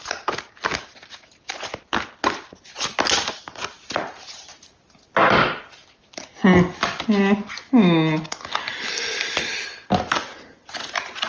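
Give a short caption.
Tarot cards being shuffled and handled: a long run of quick, sharp flicks and taps.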